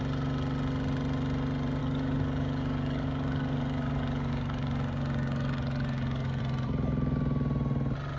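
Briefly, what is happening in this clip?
Single-cylinder diesel engine of a two-wheel walking tractor running steadily.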